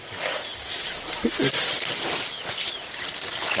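Two African bush elephant bulls sparring in dense brush: branches and twigs crack and snap a few times, with a cluster of sharp cracks near the end as they come head to head.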